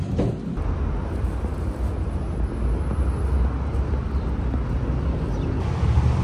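Steady city street noise, mostly a low traffic rumble.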